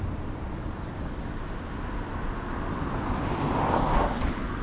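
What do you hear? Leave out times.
A car passing close by on the street.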